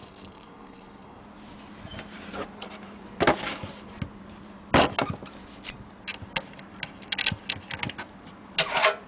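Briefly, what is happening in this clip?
Knocks, taps and scrapes of an antique wooden sewing-machine case and its cast-iron hand crank being handled and set down: a string of separate sharp knocks, thickest in a few clusters, over a faint steady hum.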